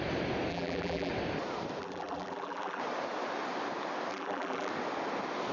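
Surf breaking and washing on a sandy beach, a steady rush, with some wind on the microphone that eases about two seconds in.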